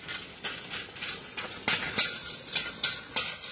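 Irregular clattering and crackling from a bullock-drawn plastic-mulch laying implement being pulled along the bed, loudest a little past halfway.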